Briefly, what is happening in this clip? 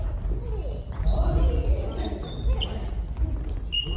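Badminton rally in a large hall: a few sharp racket-on-shuttlecock hits with hall echo, among repeated short squeaks of sneakers on the wooden court.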